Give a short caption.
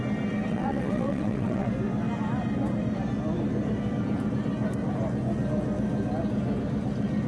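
Boeing B-29 Superfortress's four Wright R-3350 radial engines, a steady low drone as the bomber comes in to land, swelling into a louder rumble as it rolls out close by. After a sudden cut, the engines run on steadily at a higher hum on the ground.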